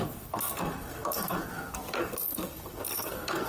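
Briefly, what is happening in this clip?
Hand socket ratchet clicking in short runs as bolts are tightened, with brief pauses between the runs.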